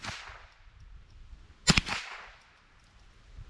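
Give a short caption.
Three .22 rifle shots from a Cooey 64B semi-automatic rifle, each a sharp crack with a short echo trailing off.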